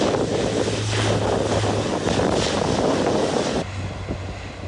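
C-130-type military turboprop transport taking off, its propellers giving a steady low drone under heavy wind noise on the microphone. The noise drops off suddenly about four seconds in, leaving the low hum.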